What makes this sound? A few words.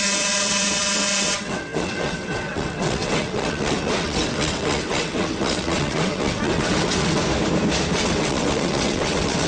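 trolley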